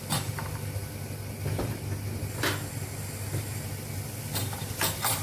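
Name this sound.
frying pan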